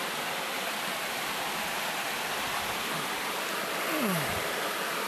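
Steady rush of a mountain stream flowing over rocks, with a hand dipping into the shallow water to lift out a stone. A short falling tone sounds just before four seconds in.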